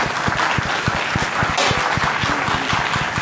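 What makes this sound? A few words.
applause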